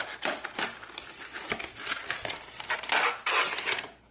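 A cardboard box being opened and a clear plastic packaging tray pulled out and handled: irregular crackling, rustling and clicking of plastic and cardboard, dying down near the end.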